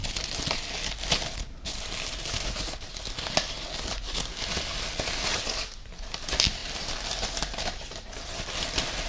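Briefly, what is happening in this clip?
Artificial flowers rustling and crinkling close to the microphone as long-nailed fingers brush and scrunch their petals and beaded stems.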